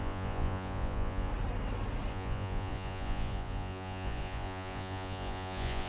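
Steady low rumble of city background noise, like distant traffic, with a brief hiss just before the end.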